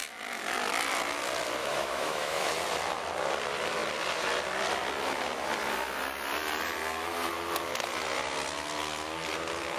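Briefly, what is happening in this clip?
Several 500 cc kart cross buggies racing on a dirt circuit, their engines revving up and easing off through the bends.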